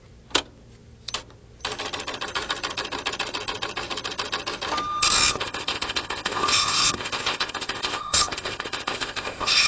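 IBM Proprinter dot-matrix printer printing a test page after being switched on. A couple of sharp clicks come first; from about one and a half seconds in there is a fast, dense rattle of printhead strikes, with four louder bursts about one and a half seconds apart.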